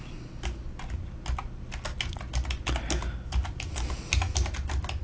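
Typing on a computer keyboard: a quick, uneven run of keystroke clicks spelling out a short phrase.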